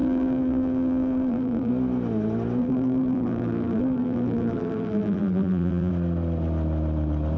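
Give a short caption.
Single-seater race car engine at full throttle on a lap.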